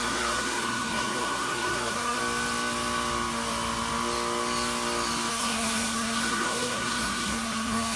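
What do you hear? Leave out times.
Engine of a mini fire truck's rear-mounted fire pump running steadily under load, pumping water through a charged hose line, holding an even pitch throughout.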